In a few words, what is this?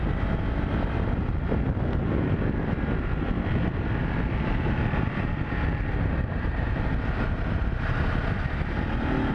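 motorcycle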